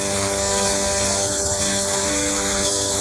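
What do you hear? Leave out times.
50 W pulsed fiber laser cleaner ablating paint and oily grime off an engine's valve cover: a steady, high hiss with a steady hum of several tones beneath it.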